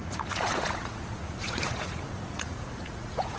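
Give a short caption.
Water splashing in a few short bursts as a blue catfish is landed by hand in the shallows.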